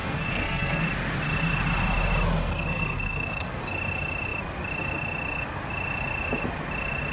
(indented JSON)
{
  "title": "Hořejší nábřeží, Chirping Smíchov",
  "date": "2008-09-05 13:10:00",
  "description": "Smichov is full of cars all the time. There are two big arteries of traffic with thousands cars just passing through. Smichov is literally enclosed by cars and traffic noise. When I use to go to the Smichov’s riverside, close to the Railway Bridge, I have to pass one of the traffic corridors. There is a small\natural beach just next to the road. I’ve recorded chirping of small cricket, compeeting in the bushes with the sound of cars passing by, just one meter from there.",
  "latitude": "50.07",
  "longitude": "14.41",
  "altitude": "190",
  "timezone": "Europe/Prague"
}